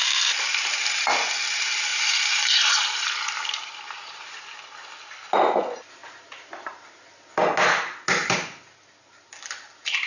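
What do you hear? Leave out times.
Chopped vegetables sizzling as they fry in a hot pot, with a wooden spatula clicking and scraping as they are stirred.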